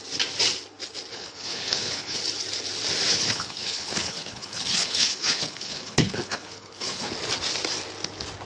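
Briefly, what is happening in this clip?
Rustling and scraping handling noise as a hand-held phone rubs against cloth.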